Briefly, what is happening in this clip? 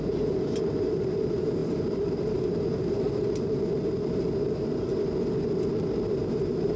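Steady low rumble inside an Airbus A220's cabin on the ground just after landing, its geared turbofan engines at idle, with a faint steady hum running through it.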